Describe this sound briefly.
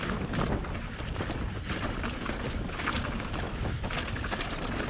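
Mountain bike descending a dry, rocky dirt trail: wind buffeting the microphone over the noise of the tyres on dirt and stones, with frequent sharp clattering knocks as the bike rattles over rocks and bumps.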